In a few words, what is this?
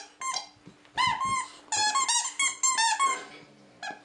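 squeaky toy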